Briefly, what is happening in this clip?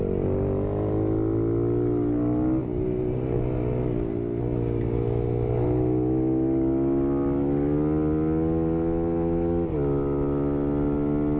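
Small race motorcycle's engine, heard from on board, revving up through the gears with a sudden drop in pitch at each upshift.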